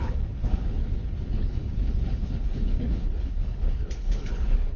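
Steady low rumble of a moving vehicle heard from inside the cabin, with a few clicks and rattles about four seconds in. A Japanese Chin puppy's high whine cuts off just as it begins.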